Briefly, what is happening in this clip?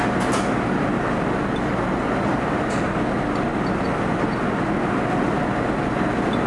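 Steady drone of commercial kitchen ventilation and equipment: a constant rush with a faint, steady high whine running under it, and a few faint clicks.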